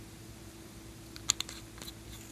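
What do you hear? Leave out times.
Scattered light clicks and taps of small plastic toy bottles and their doll-shaped caps being handled and pulled open, with one louder short scuff late on. A faint steady hum runs underneath.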